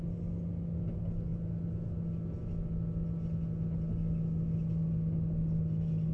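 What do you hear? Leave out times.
British Rail Class 197 diesel multiple unit under way, heard from inside: the underfloor MTU six-cylinder diesel engine hums steadily over the rumble of the wheels on the track.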